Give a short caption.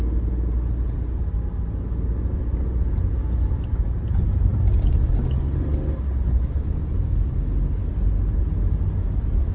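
Car driving slowly along a narrow road, heard from inside the cabin.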